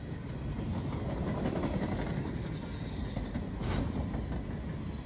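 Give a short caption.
Covered hopper cars of a Canadian Pacific freight train rolling past close by: a steady rumble of steel wheels on the rails with clickety-clack over the joints. It swells louder several times as the cars go by.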